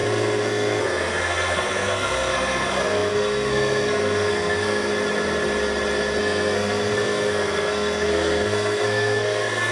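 CNC milling machine spindle running steadily as a small end mill cuts between the throws of a model six-cylinder crankshaft turned on a rotary axis. There is a constant high whine, with a low hum underneath that steps up and down in pitch every second or so as the machine's axes move.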